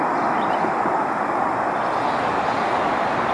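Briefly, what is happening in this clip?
Steady outdoor background noise, an even hiss and rumble with no clear events, with faint short high chirps now and then.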